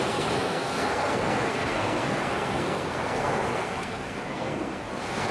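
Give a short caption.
Small surf waves breaking and washing up a sandy beach.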